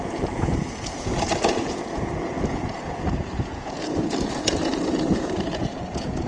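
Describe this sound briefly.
Wind buffeting the microphone of a homemade electric go-kart moving along a paved path, with an uneven low rumble throughout.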